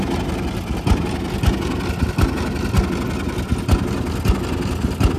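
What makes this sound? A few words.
hit-and-miss engine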